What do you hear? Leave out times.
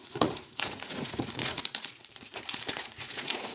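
Plastic shrink-wrap film being torn and peeled off a cardboard box, crinkling and crackling throughout with sharp snaps.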